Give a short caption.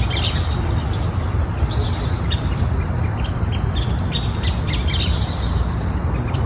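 Night ambience.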